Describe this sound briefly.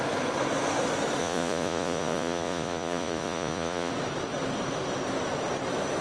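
Christ rollover car wash heard from inside the car: a steady whirring noise of the gantry's machinery, with water and polyethylene brushes working on the car body.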